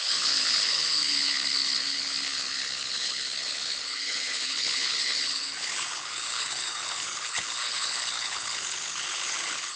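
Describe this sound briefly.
Handheld electric right-angle grinder grinding out cracked fiberglass on a sailboat's hull bottom. Its motor whine sags and recovers as the disc bears on the laminate.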